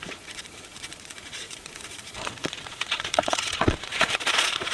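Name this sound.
paper towel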